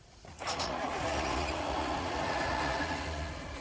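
Vintage Scania truck's diesel engine starting with a click about half a second in, then running steadily.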